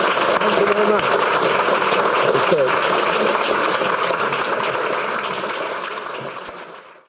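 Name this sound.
applause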